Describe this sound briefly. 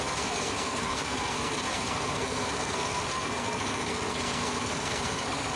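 Steady road and vehicle noise from the passenger seat of a moving trysikad (sidecar tricycle), with a few faint steady tones running through it.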